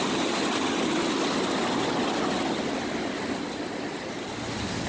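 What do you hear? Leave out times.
Ocean surf washing among shoreline rocks: a steady rush of water that swells and eases a couple of times.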